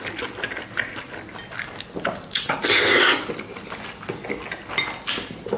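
A man chewing a mouthful of spicy stewed food, with wet smacks and small clicks throughout, and a louder burst of mouth noise about two and a half seconds in.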